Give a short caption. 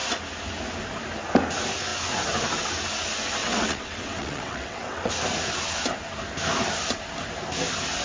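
Carpet extraction wand working a carpet: a steady suction roar.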